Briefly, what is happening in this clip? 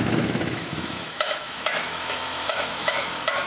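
Construction-site machinery hammering rapidly and steadily.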